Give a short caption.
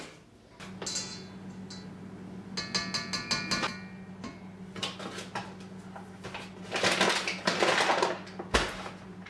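Kitchen handling noises.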